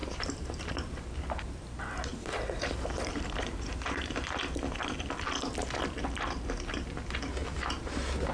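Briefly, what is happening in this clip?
Close-miked mukbang eating: wet chewing of mouthfuls of braised aged kimchi, pork rib meat and rice, with soft crunches and the light click of chopsticks on the dishes.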